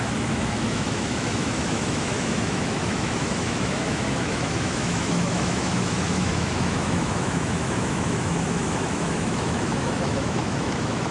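Steady rushing noise of water spraying from a large plaza fountain, mixed with city traffic.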